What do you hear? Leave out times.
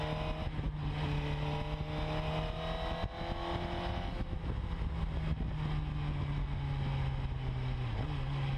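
Sport motorcycle engine heard from an onboard camera while riding, its pitch rising and falling again and again as the rider accelerates and eases off. Steady wind rush runs underneath.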